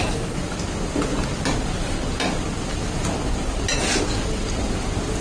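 Urad dal vadas deep-frying in hot oil in a steel kadai with a low steady sizzle, while a perforated steel skimmer clinks sharply against the pan five times as they are turned.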